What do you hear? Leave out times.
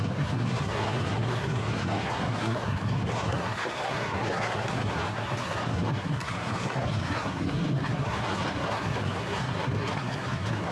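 Wind buffeting the microphone in a steady low rumble, with waves washing at the shore beneath it.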